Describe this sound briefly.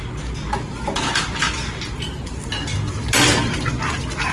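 Dogs moving about a concrete kennel run.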